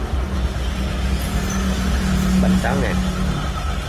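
Honda Vario 125 scooter's single-cylinder engine idling steadily, a low even hum.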